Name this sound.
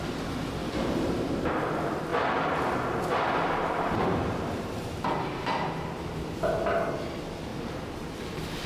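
steel plate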